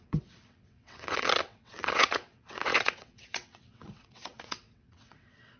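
A deck of tarot cards shuffled by hand: two sharp taps at the start, three bursts of cards sliding against each other about a second apart, then a few light clicks of cards.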